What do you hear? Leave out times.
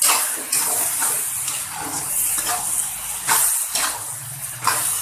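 A flat spatula stirring and turning a thick, nearly cooked curry of colocasia greens and chicken in a wok: about ten irregular scrapes and taps against the pan over a steady frying sizzle.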